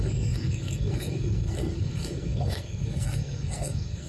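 A macaque handling a plastic drink bottle, making light scattered clicks and one sharper click about halfway through, over a steady low rumble.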